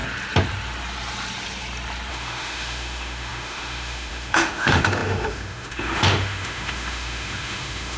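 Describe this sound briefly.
Sugar-and-water syrup boiling in an aluminium saucepan over a gas burner, a steady hiss. Several sharp metallic knocks cut through it as the pan is lifted, swirled and set back on the cast grate.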